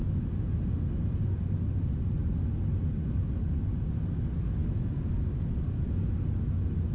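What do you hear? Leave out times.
Steady low rumble of engines and rushing air heard inside the cabin of an Airbus A380 descending on approach to land.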